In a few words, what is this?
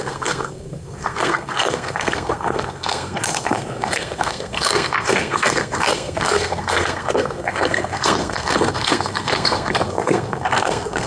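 dog chewing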